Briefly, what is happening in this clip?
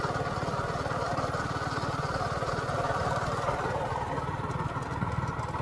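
A small engine running steadily.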